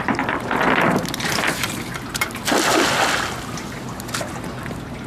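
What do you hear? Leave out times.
Water dripping and trickling off a wet cast net as it is gathered and swung.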